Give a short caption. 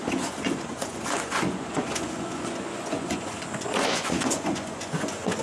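Large cardboard shipping box being opened and handled: a run of scrapes, rustles and knocks.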